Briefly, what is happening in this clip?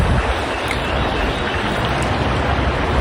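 River water flowing steadily through shallows, an even rushing.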